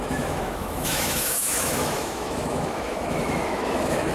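Double-deck Z22500 RER E electric train running past on the track, a steady rumble of wheels on rail, with a brief high-pitched hiss about a second in.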